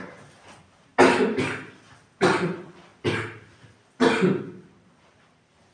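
A man coughing repeatedly: about six hard coughs over five seconds, the first two in quick succession.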